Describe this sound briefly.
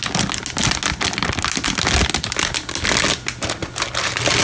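Thin clear plastic bags holding plastic model-kit runners crinkling continuously and irregularly as they are handled and shifted in the box.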